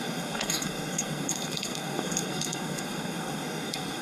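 Light metallic clinks and ticks from a spinnerbait's metal blades and wire as it is turned over in the hands: a sharp click about half a second in, another about a second in, scattered faint ticks, and one more click near the end.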